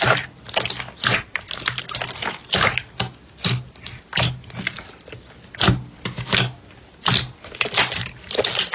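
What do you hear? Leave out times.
Glossy slime being poked and squeezed by hand in a plastic tub, giving sharp wet clicks and pops.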